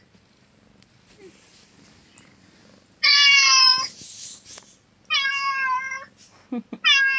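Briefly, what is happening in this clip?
Recorded kitten meows played through a tablet's small speaker.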